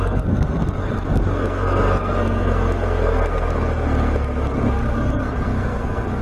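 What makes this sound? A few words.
motorcycle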